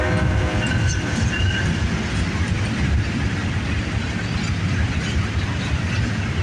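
A diesel locomotive horn cuts off a moment in, then a freight train rolls past with a steady low rumble of wheels on rail.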